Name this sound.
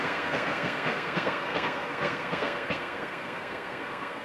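electric train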